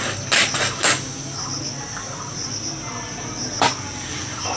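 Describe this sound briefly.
Crickets chirring steadily.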